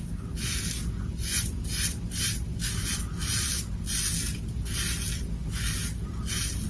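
Henson safety razor with a Feather double-edge blade scraping through lathered beard stubble on the neck. It goes in short, even strokes, about two a second.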